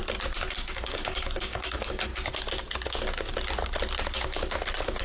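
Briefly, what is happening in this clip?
Fast continuous typing on an unmodified HHKB Professional 2 with stock 45 g Topre electrostatic capacitive switches and blank PBT keycaps, on a cloth desk mat.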